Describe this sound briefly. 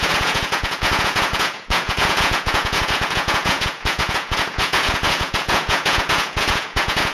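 Strings of firecrackers exploding at close range in a rapid, unbroken barrage of sharp bangs.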